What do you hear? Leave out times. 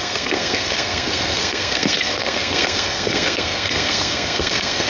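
Footsteps crunching on railway track ballast.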